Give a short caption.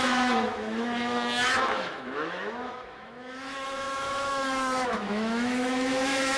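Two-stroke snowmobile engine revving hard and easing off over and over as the sled is ridden, its pitch rising and falling with each burst of throttle.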